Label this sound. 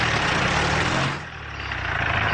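vehicle engine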